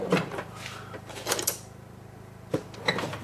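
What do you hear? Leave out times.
A string of sharp knocks and clatters of objects being handled and set down.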